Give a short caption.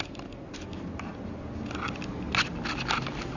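Handheld-camera handling noise with scattered sharp clicks.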